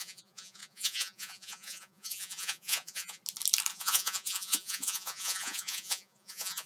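Crinkly plastic snack wrapper being torn open and handled: a run of irregular crackles and rustles with short pauses.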